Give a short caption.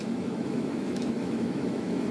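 A hand hammer strikes hot steel on an anvil in a quick run of blows over a steady low roar.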